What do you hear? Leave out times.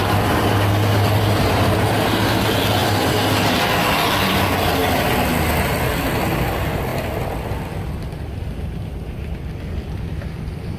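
HO scale Athearn Amtrak diesel locomotives running on the layout track: a steady motor whir and wheel rumble.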